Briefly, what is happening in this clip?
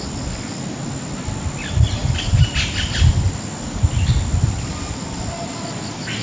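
Outdoor ambience: a steady high insect trill with short bird chirps now and then.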